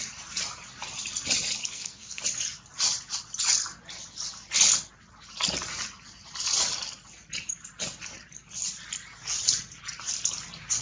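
Long-tailed macaques making wet mouth sounds: irregular smacking and licking noises, some sharp and some soft, coming in quick clusters.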